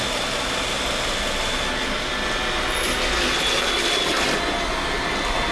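iRobot Roomba 960 robot vacuum running: a steady whir from its vacuum fan and brushes with a high, even whine, as it drives across the tile floor onto a thick mat. The sound grows briefly louder about four seconds in.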